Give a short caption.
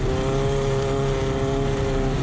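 Off-road racing buggy's engine heard from on board, running hard at a mostly steady high pitch.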